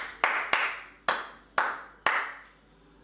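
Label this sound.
clapping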